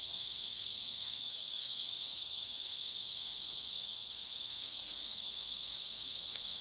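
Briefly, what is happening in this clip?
Cicada singing.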